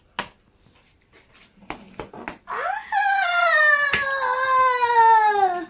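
A few light knocks and taps of a wooden rolling pin and dough on a kitchen counter. Then, about halfway through, a loud, long wailing cry of about three seconds that rises sharply and then slowly falls in pitch.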